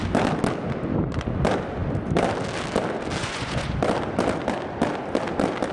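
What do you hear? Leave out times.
Aerial fireworks bursting overhead: a dense, unbroken run of loud bangs.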